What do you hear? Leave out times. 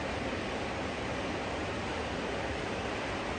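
Loud, steady rain falling, an even unbroken hiss.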